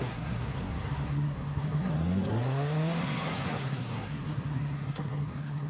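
Jeep Cherokee's engine revving under load while the SUV is stuck in deep mud. The engine pitch climbs about two seconds in and then holds steady at a higher pitch, with a brief rush of hiss around the peak.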